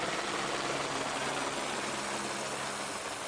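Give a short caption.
Aérospatiale Écureuil single-engine turbine helicopter passing low overhead.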